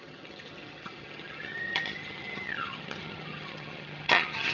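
Hot oil in a steel kadhai sizzling and bubbling steadily as pieces of maida dough are tipped in from a steel bowl. A short whistle-like tone falls in pitch around the middle, and there is a loud clatter near the end.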